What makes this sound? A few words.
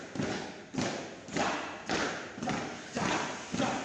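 foot stomping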